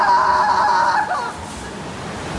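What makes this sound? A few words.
water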